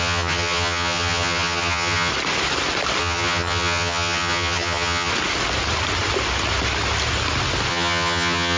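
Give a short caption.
Steady rain falling on a creek's surface, an even hiss dotted with many sharp ticks of single drops.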